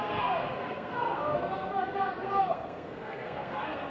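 A man talking, with arena crowd noise behind.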